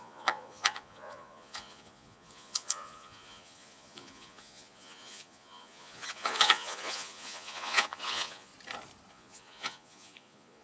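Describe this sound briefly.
Scattered metallic clicks and clinks from a socket wrench and extension being handled and fitted onto a bolt under a Daelim Q3 scooter's engine.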